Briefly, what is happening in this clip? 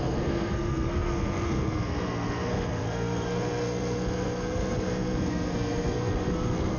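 Winged sprint car's 410 V8 engine at racing speed, recorded onboard.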